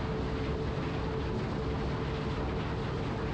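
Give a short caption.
New Holland CR9060 combine running steadily while harvesting corn: an even mechanical drone with a steady hum over it.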